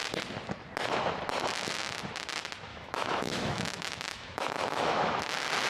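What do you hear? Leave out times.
Consumer fireworks going off in quick succession: repeated sharp bangs and crackling bursts.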